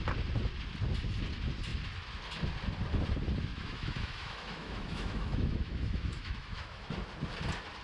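Storm wind gusting over the microphone: a rushing, rumbling noise that swells and eases unevenly.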